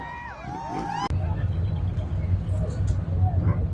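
Motorcycle engine revving, its pitch sweeping up and down, cut off abruptly about a second in. After the cut there is a steady low rumble with faint distant voices.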